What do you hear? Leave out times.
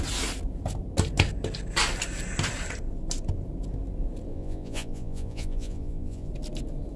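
Hands squeezing and pinching off portions of oiled msemen dough: repeated soft wet squelches and rustles, with scattered light taps.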